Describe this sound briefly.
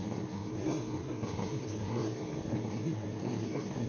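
Freight train of BOBYN bogie hopper wagons rolling past close by, its wheels clattering steadily over the rail joints, with a faint wheel squeal now and then.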